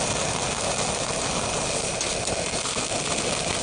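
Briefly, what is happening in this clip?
Wood fire crackling in a small fire pit: irregular sharp pops and snaps, with a few louder bursts of crackling, over a steady hiss.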